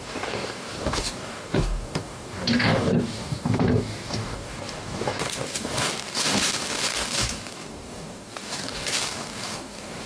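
A few loud knocks and clunks, then footsteps crackling and rustling through dry brush and dead branches on a forest floor.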